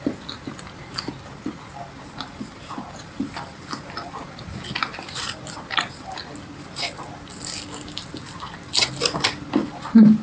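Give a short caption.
A person biting into and chewing crispy fried chicken in spicy honey glaze, close to the microphone: scattered crunches and chewing clicks.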